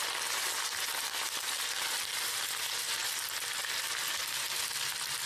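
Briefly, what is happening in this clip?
Idli-batter bondas deep-frying in hot oil in a small kadai.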